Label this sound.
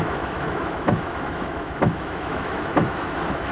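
windshield wiper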